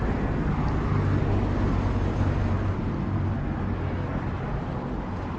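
Street traffic: a motor vehicle's engine makes a low steady hum over general road noise, easing off slightly over the last couple of seconds.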